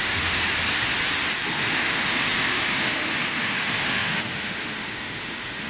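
Falling water rushing and splashing in a steady loud hiss, dropping a step quieter about four and a half seconds in.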